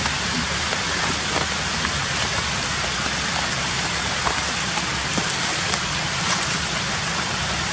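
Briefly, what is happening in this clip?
Steady, even hiss like rain.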